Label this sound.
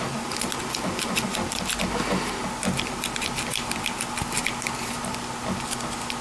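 lock picking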